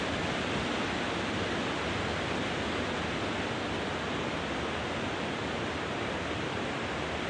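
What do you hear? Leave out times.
Wind blowing through trees: a steady, even hiss that holds the same level throughout, without distinct gusts.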